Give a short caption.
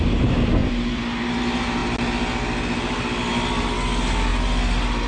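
Outdoor heat pump condenser units running in heating mode, compressor and fan humming steadily.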